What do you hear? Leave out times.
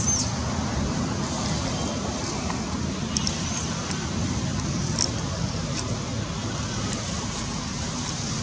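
Steady low rumble of distant road traffic, with a few faint high chirps.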